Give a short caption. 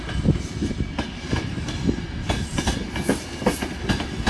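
Passenger train running slowly through the station, its wheels clicking quickly and unevenly over rail joints and pointwork as Mark 3 coaches pass.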